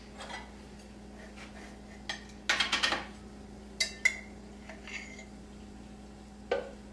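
A spoon clinking and knocking against jars and a blender jug as shake ingredients such as almond butter are spooned in: scattered knocks, a quick run of several taps about two and a half seconds in, and a short ringing clink a little later.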